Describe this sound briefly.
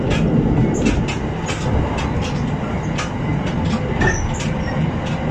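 Electric local train accelerating to about 110 km/h, heard from inside the carriage.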